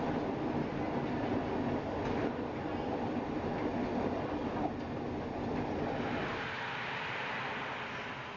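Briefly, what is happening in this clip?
A 1950s Gotha two-axle tram running along its track, heard from inside the car: a steady rumble of wheels on rail with a droning hum.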